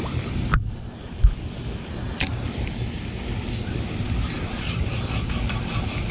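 Spinning rod and reel being handled: two sharp clicks about a second and a half apart, with a dull knock between them. Then faint light ticking, over steady outdoor background noise.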